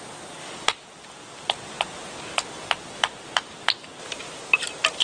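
Wooden mallet knocking on the spine of a knife, batoning it through a small wooden offcut to trim it down to size. One sharp knock about a second in, then a run of seven knocks at about three a second, with fainter taps near the end.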